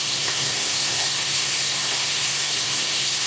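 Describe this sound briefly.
Tap water running into a bathroom sink, a constant, even hiss.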